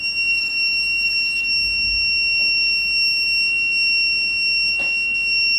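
Shortkiller phone-board short-circuit detection box's buzzer sounding one steady high-pitched tone while its output voltage is adjusted. A faint click comes about five seconds in.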